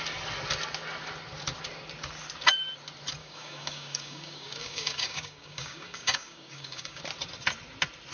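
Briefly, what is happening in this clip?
Metal putty knife scraping and clicking in the gap of a door's window frame as it digs out old caulking, in quick irregular scrapes and ticks.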